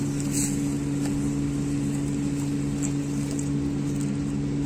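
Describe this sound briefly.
A steady low hum at two pitches that stays even throughout, with a few faint clicks scattered through it.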